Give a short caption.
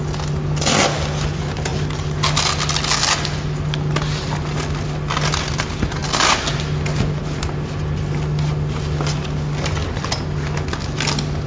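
Fabric storage bags and their straps rustling and crinkling as they are handled and fitted onto a metal trolley frame, in several short bursts over a steady low hum.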